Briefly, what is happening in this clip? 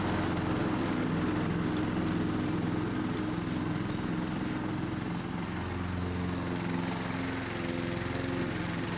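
Honda HRX 537 walk-behind lawn mower running while cutting grass, with a freshly replaced clutch bearing.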